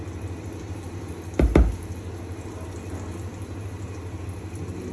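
Dal-batter fritters frying in hot oil in a pan, a steady sizzling hiss. About one and a half seconds in, a metal spoon knocks twice in quick succession.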